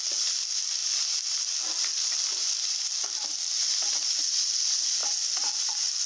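Chopped onions, green chillies and curry leaves sizzling in hot oil in a nonstick kadai while being stirred with a spatula: a steady high hiss with short, irregular scraping strokes of the spatula through it.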